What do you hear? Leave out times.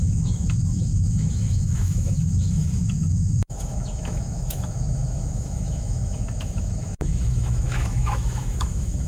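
Stretches of low rumbling noise, cut off abruptly at edits, alternate with quieter stretches of sharp metallic clicks as the needle and presser-foot area of a 1953 Singer sewing machine is handled. Crickets chirp steadily throughout.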